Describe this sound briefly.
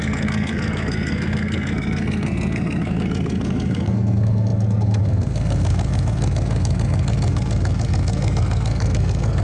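Ford LTD's straight-piped, true-dual-exhaust 302 small-block V8 running loud at the tailpipe and being revved, its note stepping up and down several times.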